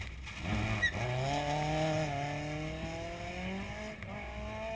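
Rally car engine revving hard as the car passes, its pitch climbing and then stepping down at gear changes before climbing again near the end. A short crack about a second in.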